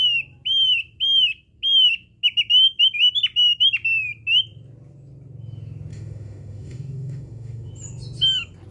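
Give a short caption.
Javan grey-throated white-eye (opior jawa) calling: two fast runs of short, sharply slurred whistled notes.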